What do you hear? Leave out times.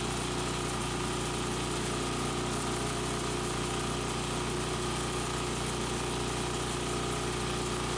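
Multi-blade chopper-grinder driven by an 18 HP electric motor, running steadily at an even pitch while grinding dried plant material fed into its hopper.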